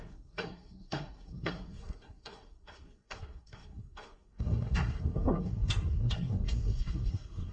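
Repeated sharp clicks, roughly two a second, from a tool tightening a hose clamp on a Ferguson TEF20's radiator hose. About halfway through, a loud, steady low rumble sets in suddenly and takes over.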